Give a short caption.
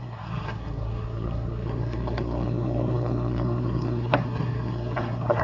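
Mountain bike ridden over a dirt trail, heard from a handlebar-mounted camera: a steady hum with many rattling knocks and clicks as the bike goes over bumps.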